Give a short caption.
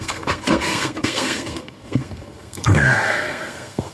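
Cardboard packaging of a Pokémon card booster bundle being handled and pried open, making a run of light clicks, taps and scrapes.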